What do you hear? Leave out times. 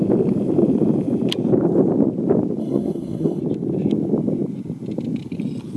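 Wind buffeting the camera microphone.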